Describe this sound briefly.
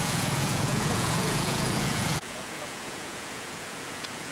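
Several small motorcycles running as they ride slowly past, with a low engine hum under a crowd's voices.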